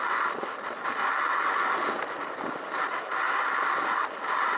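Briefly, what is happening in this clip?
HPI WR8 Flux brushless electric RC rally car driving over block paving, its wheels rattling and scraping on the stones, heard close up from a camera on the car.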